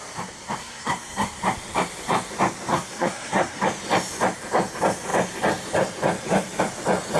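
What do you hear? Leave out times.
Steam locomotive working.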